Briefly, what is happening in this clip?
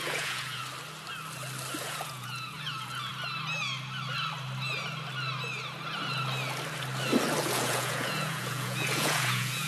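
Sea water washing and splashing, fading in and swelling several times.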